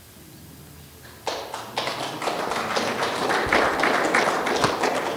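Audience applauding, starting suddenly about a second in and tapering off near the end.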